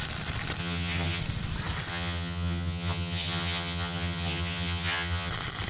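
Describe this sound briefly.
Whole squid sizzling on a wire grill over a charcoal fire, with a few sharp crackles from the coals.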